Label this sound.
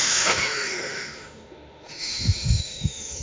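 rotary tool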